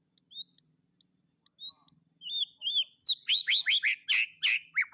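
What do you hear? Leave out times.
White-rumped shama (murai batu) singing.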